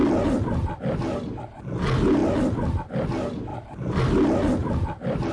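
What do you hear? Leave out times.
Lion roaring, the MGM logo roar.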